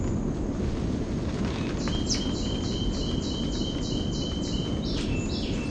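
High-pitched animal calls: a rapid, evenly spaced run of chirps, about three or four a second, starts about one and a half seconds in, followed by a few notes stepping down in pitch near the end. Steady jungle background noise lies beneath.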